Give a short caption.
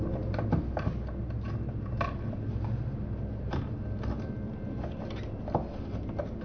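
Scattered small clicks, taps and knocks from hands working electrical cable and reaching into a hole cut in drywall.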